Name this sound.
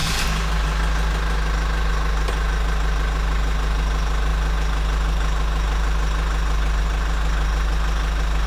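engine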